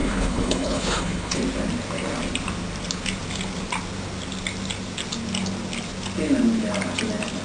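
A beagle eating from a plate on a tiled floor, with irregular small clicks of chewing and licking. A brief sharp noise stands out near the end.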